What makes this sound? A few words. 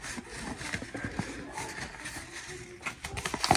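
animal call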